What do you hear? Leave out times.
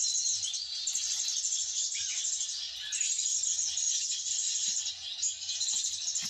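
Steady, high-pitched chorus of forest insects, broken by a few short pauses, with scattered bird chirps over it.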